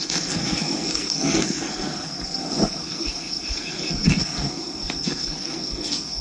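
Steady high-pitched drone of insects around the pond, with one sharp click about three and a half seconds in.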